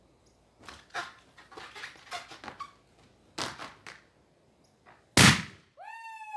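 A 24-inch clear latex balloon scratched with fingernails in a few short strokes, then bursting with one loud bang about five seconds in. A woman's long cry, falling in pitch, follows the pop.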